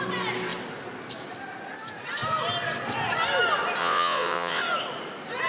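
Basketball being dribbled on a hardwood arena court, with players' sneakers squeaking in short rising-and-falling chirps, thickest through the middle of the stretch.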